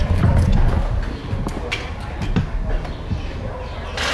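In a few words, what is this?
voices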